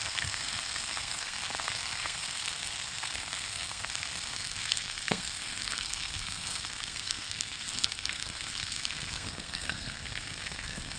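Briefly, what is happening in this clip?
Flour-coated chicken pieces deep-frying in hot oil in a cast-iron pot: a dense, steady sizzle full of fine crackling.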